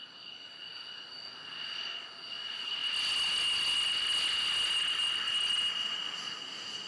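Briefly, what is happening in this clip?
Fighter jet engine noise.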